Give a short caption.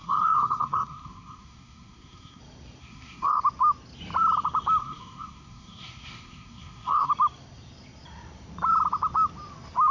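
Zebra dove (perkutut) cooing.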